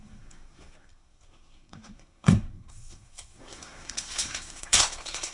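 Foil trading-card pack wrapper being torn open and crinkled by hand, with a sharp knock about two seconds in and the crackling growing denser over the last few seconds.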